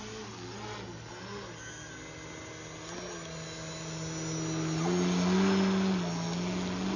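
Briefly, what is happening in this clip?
Propeller and motor of an Ultimate AMR 60 radio-controlled aerobatic biplane, droning on one pitch.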